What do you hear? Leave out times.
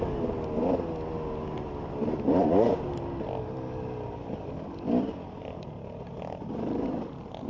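Off-road dirt bike engine revving up and down as the throttle opens and closes.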